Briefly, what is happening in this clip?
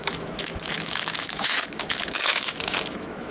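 Foil wrapper of a trading-card pack being torn open and crinkled in the hands.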